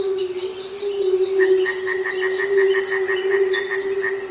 Manušice, Česká Lípa, Česko - Frogs
Severovýchod, Česká republika